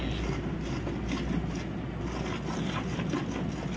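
Hand milking of a Holstein Friesian cow: milk squirting into a steel bucket in faint, irregular strokes over a steady low rumble.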